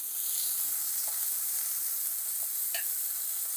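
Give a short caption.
Sliced onions sizzling in hot oil in a metal kadhai while a ladle stirs them, with a few light clicks of the ladle against the pan.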